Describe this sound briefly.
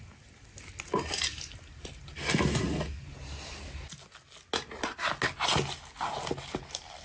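A metal knife and server cutting through the crisp baked cheese top of a layered dish and scraping and knocking against its metal baking tin: irregular sharp clicks and scrapes, with short crunching stretches.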